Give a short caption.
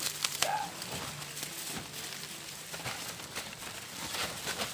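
Dry corn stalks, leaves and husks rustling and crackling as ears of corn are picked by hand, with a few short sharp cracks.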